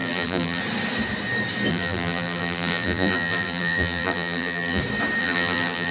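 Steady whirring drone of commercial kitchen machinery, with a constant high whine over a low hum and a few light knocks and clicks scattered through it.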